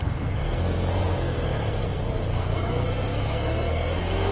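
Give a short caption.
Motorcycle engine running under way. Its pitch dips.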